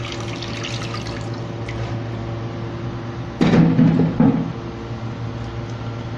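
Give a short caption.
Water being poured into a granite-coated cooking pot, a steady stream splashing as the pot fills.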